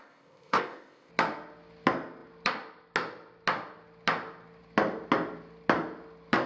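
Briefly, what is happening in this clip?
Shower wall tiles tapped over and over with a hand-held tool.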